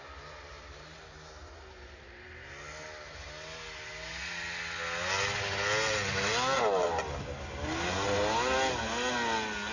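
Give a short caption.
Snowmobile engine running as the sled is ridden across snow, its pitch rising and falling with the throttle.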